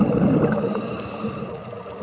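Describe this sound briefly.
Scuba diver breathing underwater through a regulator.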